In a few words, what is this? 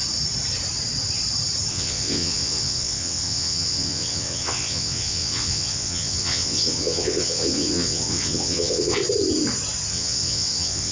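bird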